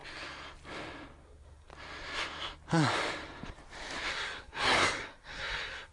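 A man breathing hard, with puffs, gasps and a grunt about two and a half seconds in, from the exertion of heaving a motorcycle stuck in sand. A low steady hum underneath stops at the grunt.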